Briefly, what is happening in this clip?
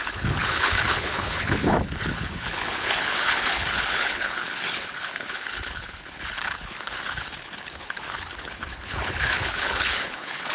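Wind buffeting the phone's microphone over the hiss and scrape of sliding downhill on snow.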